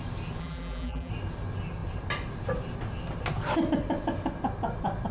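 Crepe batter sizzling in a hot nonstick frying pan, a steady hiss. About two seconds in comes a single click, then a quick run of short clattering taps, like a ladle and utensils knocking on the pan and counter.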